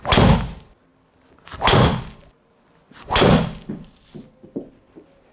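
Three driver shots about a second and a half apart, each a sharp crack of a TaylorMade SIM2 driver's head striking the ball. These are test swings to check face contact, which the fitter judges centred. A few faint clicks follow.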